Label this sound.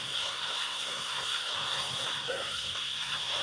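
hiss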